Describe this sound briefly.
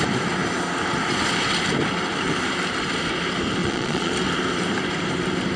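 Kubota M6040SU tractor's diesel engine running steadily as the tractor works through deep mud ruts in a paddy field. The noise swells louder a few times along the way.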